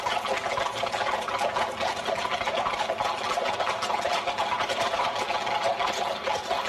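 Horse pulling a cart along a street: a steady, dense clatter of hooves and a rattling cart.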